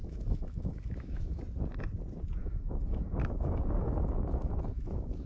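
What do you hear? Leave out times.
A large flock of sheep milling close together, their hooves shuffling and clicking on the ground in many short, irregular taps, over a steady low rumble.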